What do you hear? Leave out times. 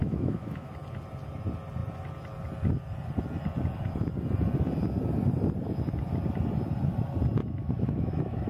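Electric motor of an RC model Coast Guard rescue boat, driving a low-pitch three-blade propeller, running steadily at speed out on the water with a low hum.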